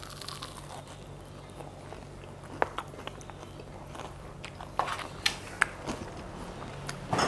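Crunching and chewing as a crisp, deep-fried chickpea-flour (besan) spinach pakora is bitten and eaten. There are a few sharp crackles through the middle and a louder burst near the end.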